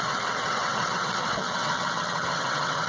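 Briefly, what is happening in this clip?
Pickup truck engine idling steadily while the truck creeps slowly with a fifth-wheel trailer hitched.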